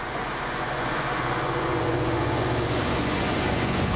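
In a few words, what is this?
diesel locomotive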